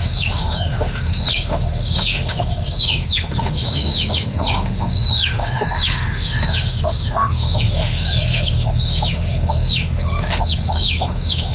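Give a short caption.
Chickens in a yard.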